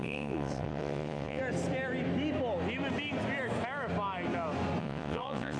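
Several voices talking and exclaiming over one another, with a steady low hum underneath.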